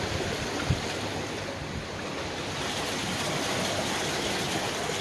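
Wind buffeting the microphone over a steady rush of wind and open water, with one brief knock about a second in.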